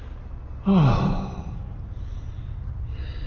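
A man lets out a breathy, frightened 'Oh' about a second in, falling in pitch like a sigh. Fainter breathing is heard around it.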